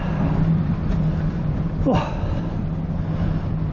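A motor vehicle's engine running nearby as a steady low hum, with one short sound falling in pitch about two seconds in.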